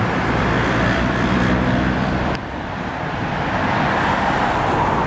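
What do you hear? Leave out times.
Road traffic going by: a continuous rush of cars that swells and fades as vehicles pass one after another, over a low engine hum.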